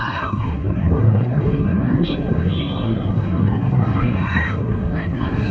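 Raised voices of players and sideline spectators shouting and calling during a soccer match, over a steady low rumble of wind on the microphone.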